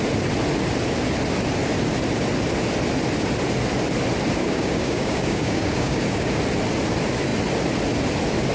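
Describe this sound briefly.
Waterfall.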